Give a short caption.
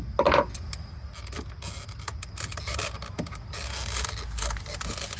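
Screwdriver prying and scraping at the plastic housing and retaining clips of a 2010 Honda Odyssey's fuel pump module. Small plastic clicks and scrapes come and go.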